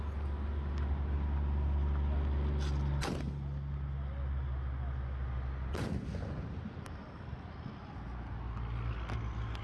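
4-inch 'Dog Stop Barking' aerial firework shell: a sharp report about three seconds in, then a louder one about three seconds later as the shell bursts, each ringing out briefly. A steady low engine-like hum runs underneath.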